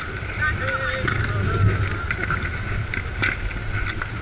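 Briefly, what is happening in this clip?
Wind rumbling on a head-mounted camera's microphone, with faint distant voices and a few isolated clicks.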